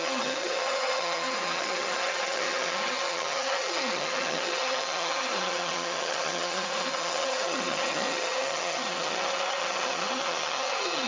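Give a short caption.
CNC router running with a steady high whine from its spindle while the bit cuts an S-shaped groove into a wooden block. Lower tones sweep up and down over and over as the bit traces the letter's curves.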